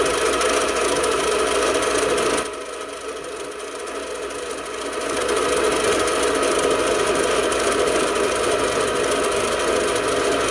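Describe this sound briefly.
Bench lathe running and turning a metal bar: a steady motor and gear whine mixed with the noise of the tool cutting.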